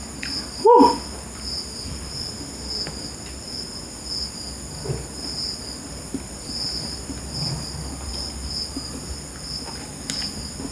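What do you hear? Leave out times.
Crickets chirping steadily in a fast pulsing high trill.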